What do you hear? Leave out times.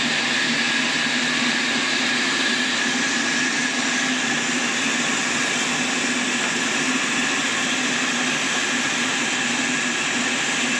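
Sawmill cutting through a large squared log: a loud, steady mechanical whir with a constant high whine.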